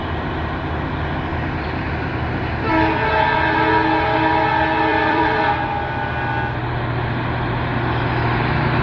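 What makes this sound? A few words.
diesel locomotive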